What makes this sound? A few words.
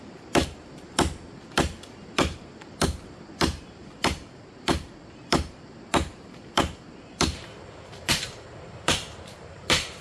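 chopping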